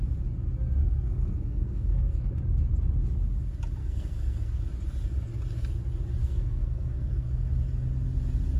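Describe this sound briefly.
Jeep Gladiator driving on a gravel road, heard from inside the cab: a steady low rumble of tyres and engine with a faint engine hum.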